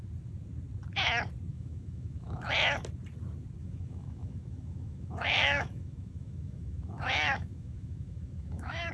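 Domestic cat meowing five times, short calls spaced one to three seconds apart.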